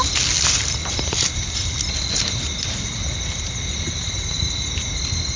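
Buff Orpington chickens scratching and pecking in loose garden soil: faint scattered scratches and clicks, with an occasional soft cluck.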